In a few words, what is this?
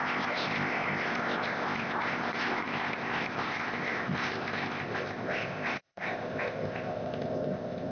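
applause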